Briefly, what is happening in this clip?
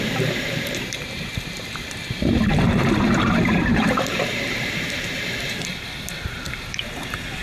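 A scuba diver breathing underwater through a regulator.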